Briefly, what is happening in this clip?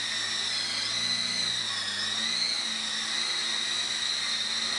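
Electric motors and gear train of an E-sky Lama coaxial RC helicopter whining steadily, the pitch wavering slightly up and down with the throttle.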